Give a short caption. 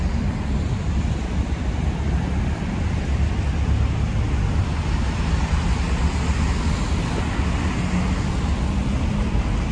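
Steady road traffic on a wet multi-lane avenue: cars and buses passing with a continuous hiss of tyres on wet asphalt over a low rumble.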